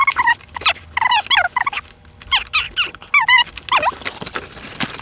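High-pitched, chipmunk-like squeaky chattering from a voice in fast-forwarded footage. The speeding up raises the speech into short, rapidly bending chirps.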